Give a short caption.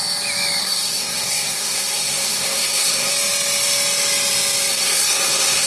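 Esky CPX electric radio-controlled helicopter in flight: a steady whine of motor and spinning rotor, shifting slightly in pitch and loudness as it manoeuvres.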